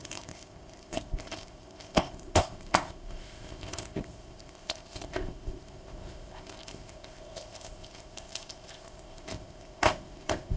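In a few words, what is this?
slime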